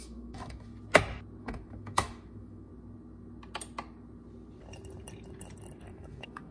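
Sharp plastic clicks and knocks as a Hamilton Beach two-way coffee maker is loaded and closed and its buttons pressed. The loudest click is about a second in and another comes about a second later, followed by a run of light ticks.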